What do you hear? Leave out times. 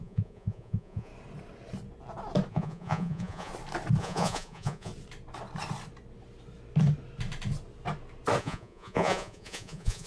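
Hands unwrapping and opening a cardboard trading-card box, with scattered taps, scrapes and rustles.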